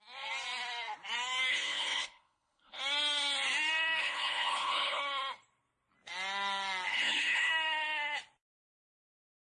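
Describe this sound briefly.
Sheep bleating.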